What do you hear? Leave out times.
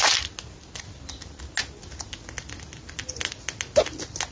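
Yellow-billed hornbill pecking into a container of seed: a scatter of sharp clicks and taps from its bill against the container and seeds.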